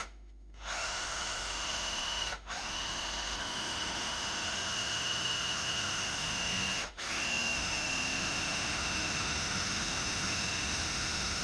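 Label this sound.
drill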